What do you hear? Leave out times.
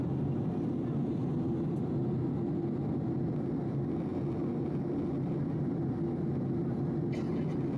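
Steady low roar of a jet airliner's engines and airflow heard inside the passenger cabin on approach to landing.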